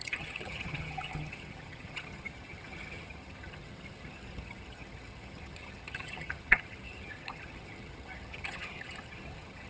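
Kayak paddling on calm water: soft splashes and drips from paddle strokes at intervals, with one sharp knock a little after six and a half seconds in.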